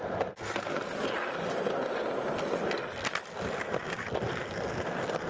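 Skateboard wheels rolling over a concrete path, with a few sharp clacks of the board hitting the ground, the loudest about three seconds in.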